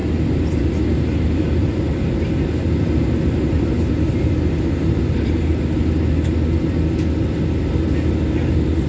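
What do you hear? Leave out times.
Steady cabin noise inside an Airbus A320-family jet airliner climbing after takeoff: the wing-mounted turbofan engines and airflow make a constant low rumble, with faint steady whining tones above it.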